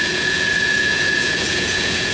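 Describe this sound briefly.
Freight cars (tank cars and a flatcar) rolling steadily past on the rails: a continuous loud rumble of steel wheels on track. A steady high-pitched squeal from the wheels runs through it.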